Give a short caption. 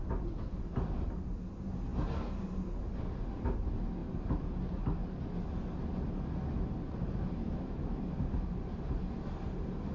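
Gornergrat Bahn electric rack-railway train running downhill, heard from inside the passenger car: a steady rumble of wheels and rack gear under a constant motor hum, with a few sharp clicks from the track now and then.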